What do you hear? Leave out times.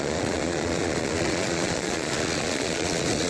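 Surf breaking and washing on a sandy beach, a steady rushing noise.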